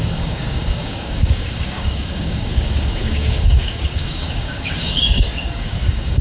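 Birds chirping faintly now and then, in short high calls, over low rumbling thumps that are loudest near the end.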